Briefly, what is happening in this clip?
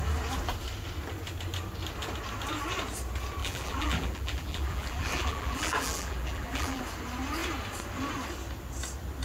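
Radio-controlled scale crawler climbing a ramp of wooden sticks: a quiet electric motor and gear whine.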